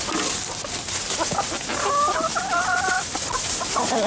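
Chickens, white hens with a rooster, clucking in their run, with one drawn-out call about one and a half seconds in that lasts over a second.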